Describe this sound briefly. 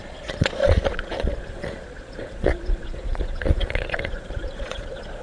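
Stream water heard through a camera submerged in it: muffled gurgling and trickling with a faint steady tone underneath and scattered knocks and clicks.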